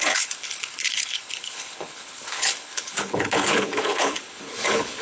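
A set of keys picked up off a wooden desk, jangling and clinking in irregular bursts as they are handled, with the strongest clatters near the middle and end.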